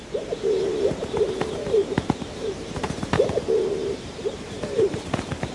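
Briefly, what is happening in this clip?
Rock pigeons cooing.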